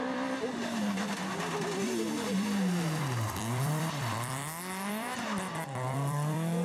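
Peugeot 206 rally car's engine revving hard through a corner, its pitch dropping and rising several times, then climbing steadily near the end as the car accelerates away.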